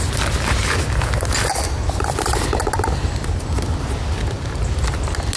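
Rustling and crinkling of packaging and dry leaves as containers are handled, with scattered light clicks and small knocks; a louder rustle comes near the end.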